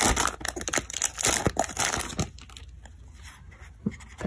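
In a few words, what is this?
foil wrapper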